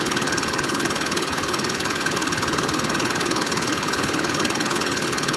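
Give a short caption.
Film projector running: a steady, unchanging mechanical noise with a faint steady hum in it.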